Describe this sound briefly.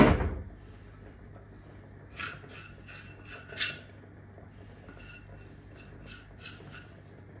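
Small steel cup clinking against a stainless steel saucepan as the last brown sugar is knocked and scraped out of it into the pot.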